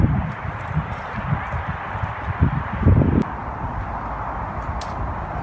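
Footsteps on gravel, irregular steps about two a second, over a steady background hiss.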